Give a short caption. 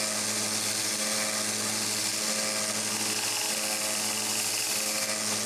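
1x30 belt sander running with a fine-grit belt while a pocket knife's steel screwdriver blade is pressed against it. Its motor hums steadily under a constant hiss of abrasive on steel.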